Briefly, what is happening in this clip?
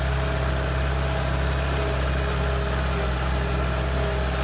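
Kubota tractor's diesel engine running steadily at an even speed as the tractor drives through a wet rice paddy.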